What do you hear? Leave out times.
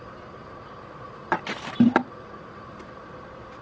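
A trigger spray bottle squirting onto hair.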